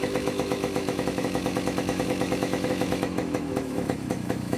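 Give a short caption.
Single-cylinder two-stroke motorcycle engine of an HD3 catching just after a kick start.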